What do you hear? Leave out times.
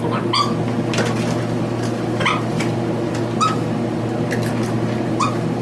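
A dog making about six short, sharp sounds, each with a brief ringing tone, as it steps off and back onto a stationary dog treadmill, over a steady low hum.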